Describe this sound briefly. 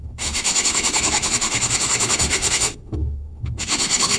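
Hand hacksaw cutting through a coconut's fibrous shell.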